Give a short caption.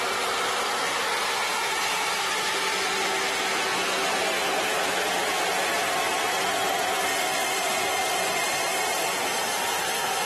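Kubota ARN460 rice combine running steadily while harvesting, its engine and threshing machinery making a loud, dense, unbroken mechanical din.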